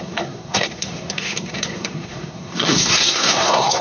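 Rubber upper radiator hose being twisted and worked off the thermostat housing outlet with small clicks and squeaks, then about two and a half seconds in coolant suddenly gushing and splashing out of the hose, with a falling squeal near the end.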